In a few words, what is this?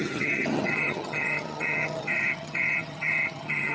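backhoe loader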